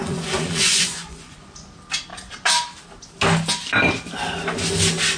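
Metal engine parts and hand tools clinking and clunking as they are handled and set down, with a couple of sharp clinks that ring briefly in the second half.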